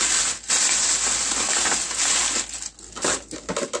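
Clear plastic bag crinkling and rustling as it is handled, in an irregular run of crackles.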